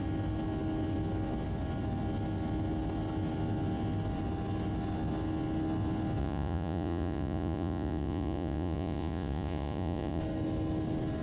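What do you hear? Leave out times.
Steady drone of an airliner's jet engines at low power, heard inside the passenger cabin while the plane rolls on the ground, with a constant hum over a rumble.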